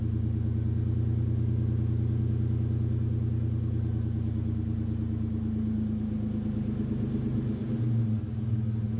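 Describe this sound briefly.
A 1999 Toyota 4Runner's 3.4 L V6 is started and heard at the tailpipe through a Flowmaster 50 Series muffler.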